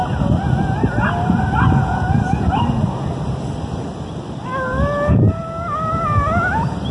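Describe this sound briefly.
Several coyotes howling and yipping together, their long wavering howls overlapping at different pitches.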